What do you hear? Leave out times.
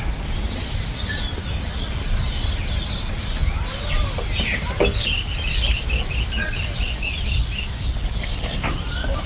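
Outdoor ambience of small birds chirping and calling in short, repeated notes.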